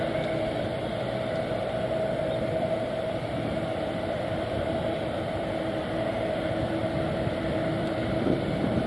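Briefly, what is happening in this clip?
Twin-engine jet airliner's turbofan engines running at low power on the runway with a steady whine over a low rumble.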